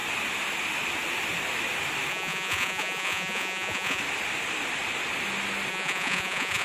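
Water cascading continuously down the walls of a 9/11 Memorial reflecting pool into the basin: a steady, even rush of falling water that cuts off abruptly at the very end.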